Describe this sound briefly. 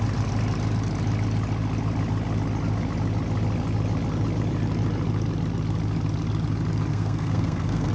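Dodge Challenger widebody's V8 running steadily at the drag-strip start line.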